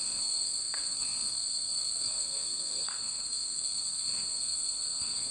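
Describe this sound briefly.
Glass fūrin wind chimes tinkling, with a couple of sharp tings, over a loud, steady, high-pitched drone of summer cicadas.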